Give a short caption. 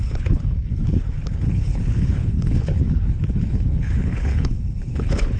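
Heavy wind buffeting on an action camera's microphone as a mountain bike rides fast down a gravel trail, with tyres rolling over loose stones and the bike knocking and rattling over bumps.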